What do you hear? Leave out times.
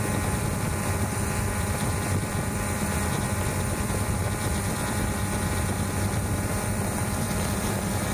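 XK Detect X380 quadcopter's motors and propellers running in flight, a loud steady hum as picked up by the camera mounted under it, with a rushing of air.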